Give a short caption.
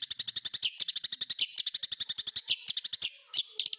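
Long-tailed shrike singing at full pace.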